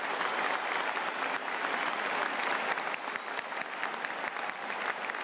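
Large stadium crowd applauding, a dense steady wash of clapping that marks the end of a minute's silence.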